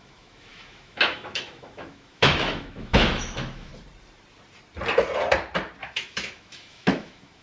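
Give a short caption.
Irregular knocks, clatters and rustling as toys and small objects are handled and set down on a wooden chest of drawers, with the window and its curtain being worked.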